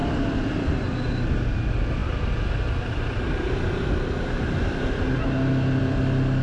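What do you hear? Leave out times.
Moto Morini X-Cape 650's parallel-twin engine running at steady road speed, its pitch rising and falling a little with the throttle, over a constant rush of wind noise.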